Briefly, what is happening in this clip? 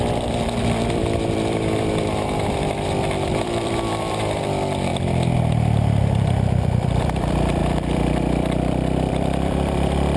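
Supermoto dirt-bike engine, heard close up from a handlebar-mounted camera while riding laps. Its pitch rises and falls again and again as the rider accelerates out of turns and backs off for the next, over a steady rush of wind.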